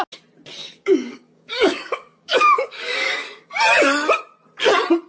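A person's voice making a string of about eight short coughing, yelping sounds with pitch sliding up and down, one of them a longer breathy rasp about two and a half seconds in.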